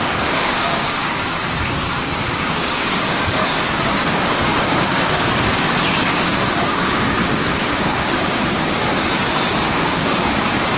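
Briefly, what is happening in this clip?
Model train running along the layout track.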